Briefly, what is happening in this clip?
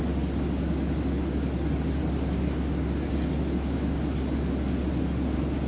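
Passenger jet cabin noise in flight: a steady, even low rumble of engines and airflow with no distinct events.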